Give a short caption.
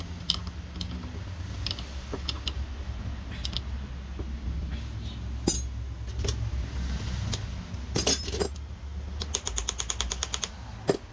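Metal tools and starter-motor parts clinking and knocking as they are handled, over a steady low hum.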